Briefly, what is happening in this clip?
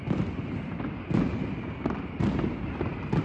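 Fireworks display going off: a dense, continuous barrage of rapid bangs and crackles with no pause.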